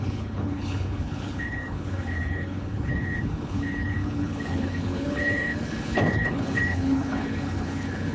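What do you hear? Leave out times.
Tracked hydraulic excavator's diesel engine running steadily while digging.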